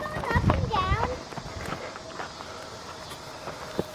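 Running footsteps thudding on a dirt trail, with short vocal sounds over them, for about the first second and a half; then the running stops and it goes quieter, leaving a few faint ticks and a faint steady tone.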